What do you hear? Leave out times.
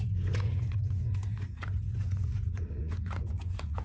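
Round silicone mold being flexed and peeled off a cured epoxy resin tray: faint scattered crackles and ticks as the silicone releases, over a steady low hum.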